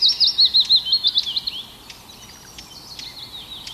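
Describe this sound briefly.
Small songbirds chirping and warbling over a faint steady background noise.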